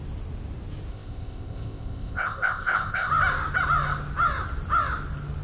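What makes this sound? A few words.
animal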